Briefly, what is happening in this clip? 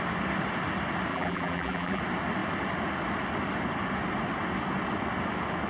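River water rushing over a low weir on the rain-swollen Júcar, a steady noise of water.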